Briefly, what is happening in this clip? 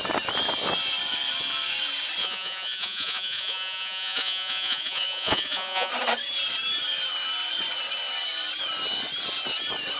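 Handheld electric router trimming the fibreglass-skinned edge of a foam-core panel.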